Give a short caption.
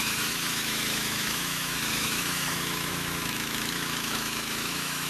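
Airless paint sprayer running steadily, with the hiss of roof coating spraying from the gun's tip onto corrugated metal roofing.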